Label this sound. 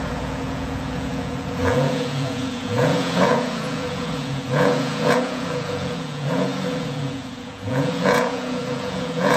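car exhaust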